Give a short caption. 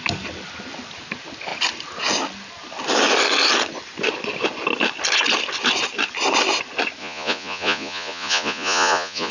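Two people slurping thin wheat noodles in broth and chewing, with many short wet clicks and smacks of the mouth. Several slurps.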